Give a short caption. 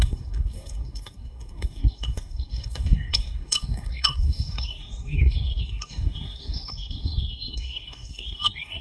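Dry seeds, nuts and spoon tapping against a ribbed glass jar as a pan masala mix is spooned in.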